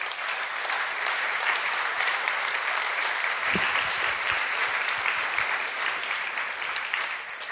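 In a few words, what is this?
applause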